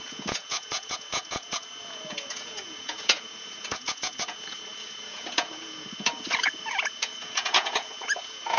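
Tack welding a replacement sheet-steel body panel: a run of short, faint crackling bursts, about five a second at first, then more scattered, with a brief buzz near the end.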